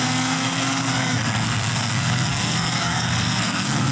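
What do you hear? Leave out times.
Demolition derby cars' engines running hard, revving again and again.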